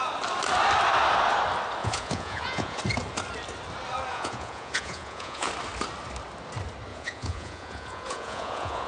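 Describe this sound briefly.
Badminton rackets striking the shuttlecock in an irregular series of sharp smacks during a long rally, over arena crowd noise.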